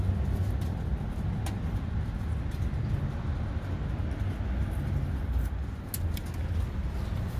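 A steady low rumble with a few faint, sharp clicks from fingers picking an old gasket off the idle air control valve's metal mounting face.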